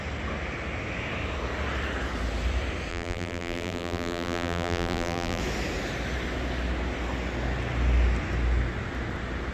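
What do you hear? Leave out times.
Steady city street traffic noise from passing vehicles' engines and tyres.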